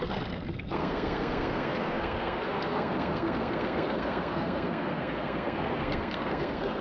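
Seawater splashing and rushing steadily in a rock pool as fish fillets are swished through it by hand to rinse them.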